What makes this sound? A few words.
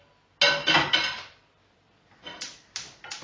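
stove igniter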